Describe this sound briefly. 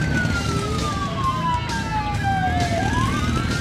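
Police siren wailing.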